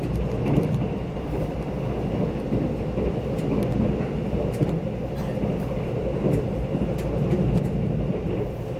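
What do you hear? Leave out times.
KTX train running at speed, heard from inside the passenger carriage: a steady low rumble with scattered faint clicks.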